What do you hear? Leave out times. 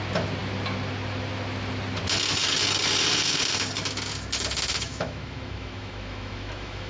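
Arc welding steel flat bar to the hull.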